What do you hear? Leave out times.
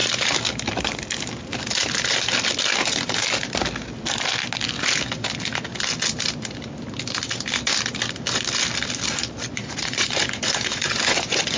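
Foil trading-card pack wrappers crinkling and tearing as packs are ripped open and the cards handled, a run of short, irregular crackly rustles.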